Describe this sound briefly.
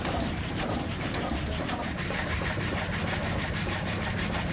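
Vintage stationary engine with large flywheels running steadily with a fast, even beat. It drives a long flat belt to a belt-driven saw.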